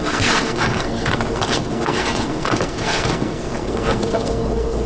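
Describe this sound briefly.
Kitchen prep clatter: utensils and gloved hands clicking and knocking against stainless steel pans and trays.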